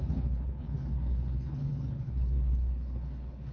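A loud, low rumble that swells about two seconds in and eases near the end.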